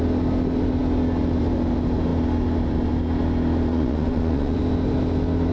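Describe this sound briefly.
ATV engine running steadily at trail-cruising speed.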